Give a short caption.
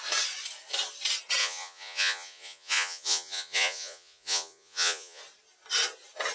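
Irregular rubbing and scraping strokes, some short and sharp, as a large white sheet is pushed and smoothed against wooden plank walls and rafters.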